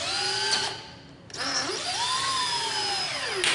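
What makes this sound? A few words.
cordless drill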